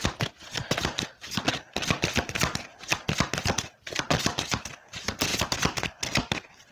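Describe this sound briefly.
A deck of oracle cards being shuffled by hand: quick runs of soft flicks and slaps of card on card, in bouts broken by brief pauses.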